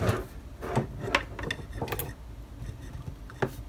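Cables and plugs being handled on a workbench while a power cord is plugged into a computer power supply: several irregular clicks and knocks.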